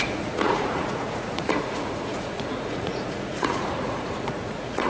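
Tennis rackets striking the ball in a baseline rally: four sharp hits spaced about one to two seconds apart, over a steady low background hum.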